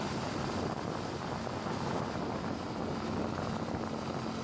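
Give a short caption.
Motorcycle engine running steadily while riding, with heavy wind rush on the microphone.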